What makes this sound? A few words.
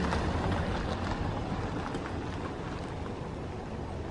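car engine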